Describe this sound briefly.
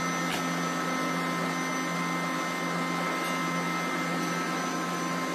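Electric stand mixer running steadily at speed, whipping egg whites for meringue: a loud, even motor whine.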